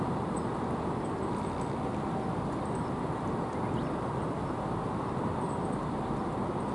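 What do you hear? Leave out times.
Steady low outdoor rush of ambient noise.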